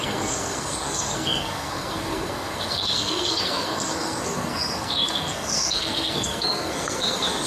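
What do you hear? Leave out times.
Garden birds chirping and singing in short high-pitched phrases, one after another, over steady outdoor background noise.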